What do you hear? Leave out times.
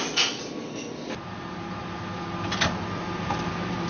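Sharp clicks of a metal-framed glass door's latch and handle as the door is pushed open.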